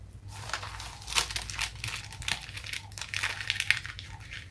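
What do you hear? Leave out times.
Paper and card rustling and crinkling in irregular crackly bursts as a lace-trimmed journaling card is handled in a paper page pocket.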